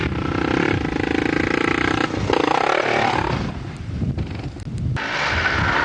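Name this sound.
buggy engine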